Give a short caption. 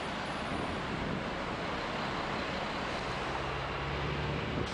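Street traffic passing, with the rush of cars and diesel city buses going by.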